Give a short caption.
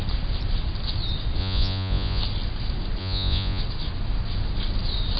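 Woodland birds calling.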